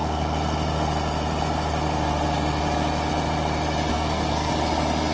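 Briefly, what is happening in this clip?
Ford TW-25 tractor's straight-piped six-cylinder turbo diesel working under load, pulling a four-furrow Kverneland plough.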